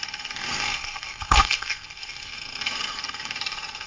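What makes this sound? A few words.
dirt bike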